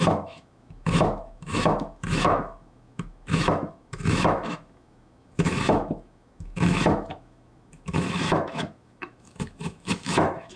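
Broad cleaver-style kitchen knife chopping a red onion on a cutting board: separate knife strokes, about one or two a second. A quicker run of lighter taps comes near the end.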